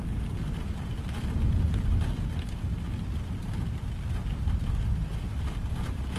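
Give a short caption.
Steady rain falling.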